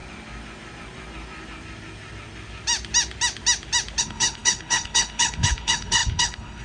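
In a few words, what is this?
squeaky toy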